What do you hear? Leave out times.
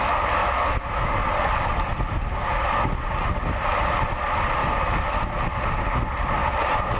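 Steady rush of wind over a bike-mounted action camera at road-racing speed, with a low rumble from the road beneath.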